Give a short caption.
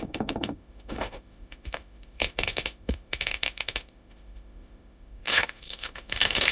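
Plastic wrap crinkling and tearing as it is peeled off a hard plastic mystery-egg capsule, with a few sharp clicks from the plastic shell in between.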